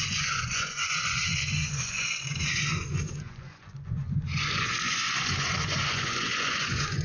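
Clear plastic bag being crumpled and handled, crinkling and rustling, with handling rumble close to the microphone.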